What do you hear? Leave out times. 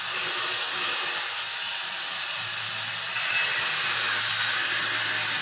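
Bandsaw running steadily while its blade cuts through wooden blocks.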